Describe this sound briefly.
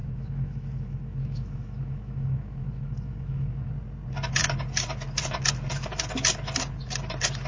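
Chain hoist's metal chain rattling and clicking in short bursts as it is pulled hand over hand.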